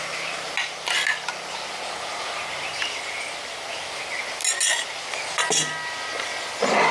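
A steel ladle clinks several times against a stainless steel bowl and plate as curd is served, the last clink ringing briefly. Near the end comes a louder rush of noise lasting nearly a second.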